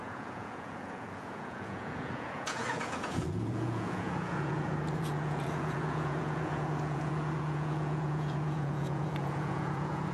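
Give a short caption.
Motor vehicle engine.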